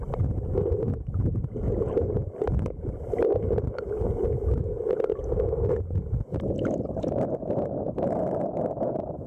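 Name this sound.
water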